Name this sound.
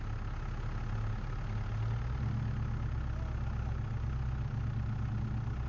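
car engine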